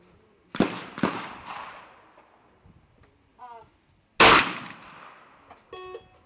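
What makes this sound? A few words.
shotgun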